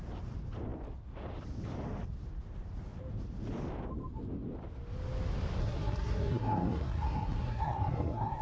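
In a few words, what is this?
wind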